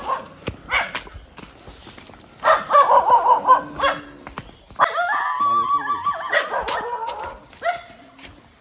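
Dog barking, echoing across the hillside: a few barks, then a quick run of barks about three seconds in, then a long drawn-out howling call about five seconds in.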